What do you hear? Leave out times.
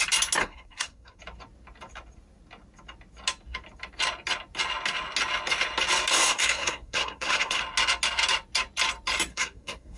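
Telescope tripod being assembled by hand: the accessory tray is fitted onto the central rod and screwed down, giving scattered clicks, taps and scrapes.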